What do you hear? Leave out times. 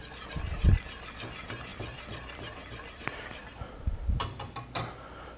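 Wire whisk stirring a cream sauce in a metal pan: faint swishing.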